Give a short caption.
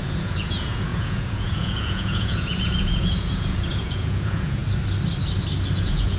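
Small birds chirping and trilling on and off over a low steady hum.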